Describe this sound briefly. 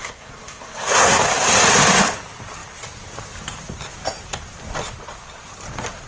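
Irregular clicks and knocks of long bamboo poles scraping and prying at a sandy cliff face, with wind rumbling on the microphone.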